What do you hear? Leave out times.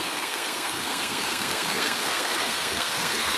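Muddy floodwater flowing fast over the ground: a steady rushing of water.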